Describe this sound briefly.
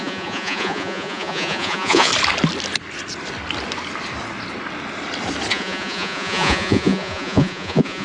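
Handling noise of a baitcasting rod and reel and a hooked largemouth bass being brought into a plastic pedal boat: a string of sharp knocks and clicks over a steady rustle.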